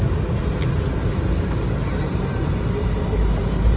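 Steady low engine and road rumble heard from inside a moving vehicle, with two faint ticks about a second in.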